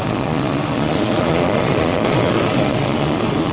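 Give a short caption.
Steady drone of aircraft and ground equipment on an airport apron.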